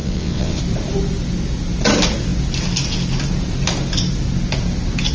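Short plastic clicks and taps from a toddler handling a plastic playhouse toy's parts: one sharper click about one and a half seconds in, then several lighter ticks, over a steady low hum.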